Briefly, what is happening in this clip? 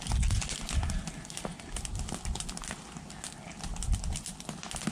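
Small campfire of dry twigs crackling.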